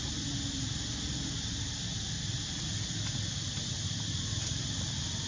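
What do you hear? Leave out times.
Steady outdoor background noise: a low rumble with a constant high-pitched drone over it.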